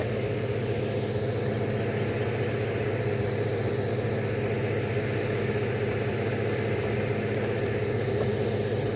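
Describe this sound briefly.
Electric fan running steadily with a low hum.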